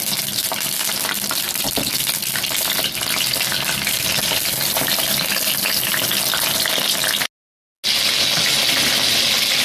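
Small whole fish deep-frying in hot oil in a pan: a steady sizzle thick with quick crackles and spatters. It cuts out abruptly about three-quarters through, and a smoother, steadier hiss follows.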